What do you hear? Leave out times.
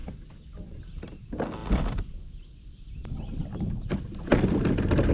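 A fishing kayak launching from a shallow pebbly shore onto the lake.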